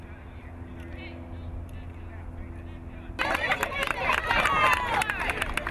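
Steady low outdoor rumble with faint distant voices, then, about two-thirds of the way in, many children shouting and chattering at once starts suddenly and loudly.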